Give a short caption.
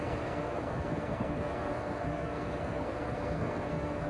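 Underfloor diesel engine of a Turbostar diesel multiple unit idling with a steady drone.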